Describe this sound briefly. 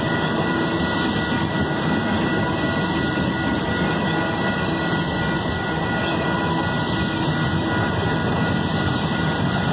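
Freight train of tank cars rolling past at speed, a steady, loud rumble and clatter of steel wheels on rail, with a steady high tone over it.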